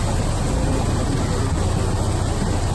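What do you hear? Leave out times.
Steady outdoor background noise, a low rumble with an even hiss and no distinct event.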